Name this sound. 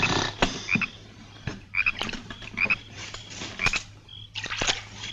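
frog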